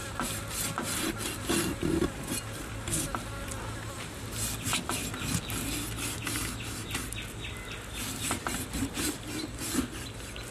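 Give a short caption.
Large curved knife cutting diagonal scoring slashes into the skin and flesh of a big descaled fish on a metal tray.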